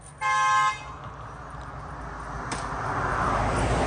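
A road vehicle's horn gives one short toot about half a second in. Then the engine and tyre noise of a vehicle going by swells, loudest near the end.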